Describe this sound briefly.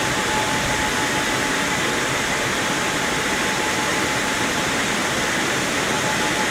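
WashTec SoftCare2 Pro car wash dryer blowers running.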